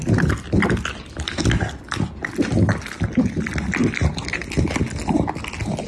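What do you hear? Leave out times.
Dog chewing.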